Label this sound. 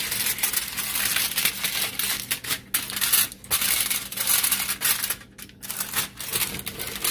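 aluminium foil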